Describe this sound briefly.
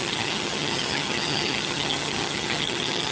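Outdoor bush ambience: a steady background hiss with faint, high chirps, short trills and brief whistles of small birds scattered through it.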